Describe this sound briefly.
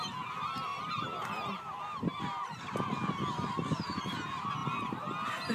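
A huge flock of seagulls calling all at once, a dense, unbroken chorus of overlapping squawks: a gull feeding frenzy over thrown french fries.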